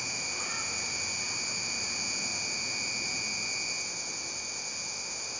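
Insects trilling steadily at a high pitch over a low outdoor background hum, a little quieter from about three and a half seconds in.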